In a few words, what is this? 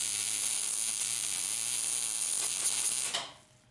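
welder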